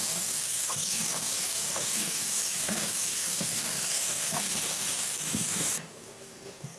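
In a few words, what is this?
wok frying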